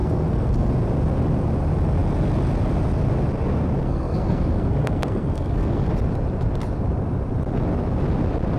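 Steady low rumble of riding a motor scooter through city traffic: the scooter's engine with road and wind noise and the motorbikes around it. A few brief clicks a little past the middle.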